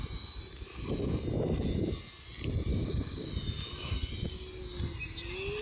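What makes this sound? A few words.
wind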